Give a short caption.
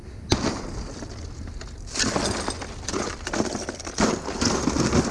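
Tempered glass being smashed: a few knocks.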